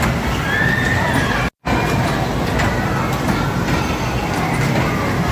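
Children's ride-on amusement train running around its track, a steady rumble with faint high gliding squeals about half a second in. The audio cuts out for an instant about one and a half seconds in.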